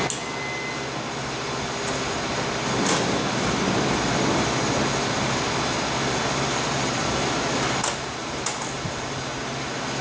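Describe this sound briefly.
Power sliding door of a 2011–2017 Honda Odyssey running shut.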